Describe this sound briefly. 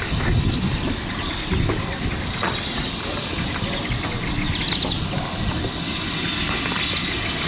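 Small birds singing with many quick, falling chirps, over a low steady rumble from a steam locomotive moving slowly tender-first out of a tunnel, with a few sharp clicks.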